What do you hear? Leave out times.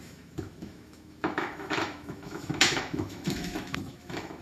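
Scattered knocks and clicks on a hardwood floor as a poodle puppy bats, drops and chews a frozen teething ring, some in quick clusters.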